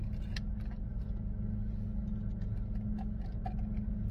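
Steady low hum of a car running, heard inside its cabin, with a few light clicks from a plastic drink cup and straw being handled.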